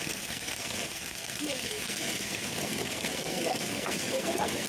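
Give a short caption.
Red Star ground fountain firework spraying sparks with a steady hiss.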